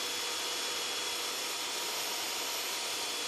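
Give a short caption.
A Holz-Her electric hand belt sander, mounted on legs as a bench sander, runs with a steady motor whine.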